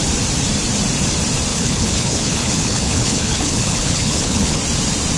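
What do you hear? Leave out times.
Steady rush of white water from a mountain stream tumbling over rocks.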